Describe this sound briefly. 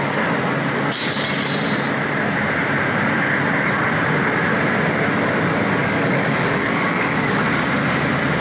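Steady street traffic noise.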